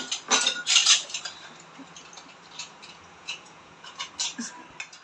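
Metal kitchen utensils clinking and clattering as they are picked up and handled, a quick cluster of clinks in the first second or so, then a few scattered, fainter clicks.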